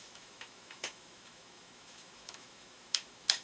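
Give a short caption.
A few scattered sharp clicks and taps as a magnetic screwdriver and small screw work against the screen mounting bracket at the hinge of an HP G7 laptop, while a screen mounting screw is being fitted.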